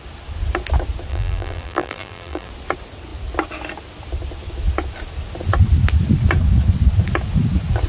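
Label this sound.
knife chopping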